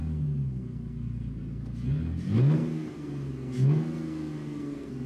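Car engine running, revving up sharply twice, about two and a half seconds in and again about three and a half seconds in, its pitch falling back after each.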